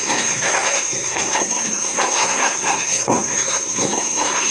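Felt-tip marker writing on paper: faint, irregular scratching strokes, with a couple of light taps of the pen tip.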